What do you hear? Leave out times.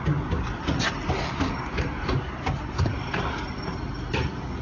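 Footsteps going down concrete steps: an uneven run of sharp taps and scuffs.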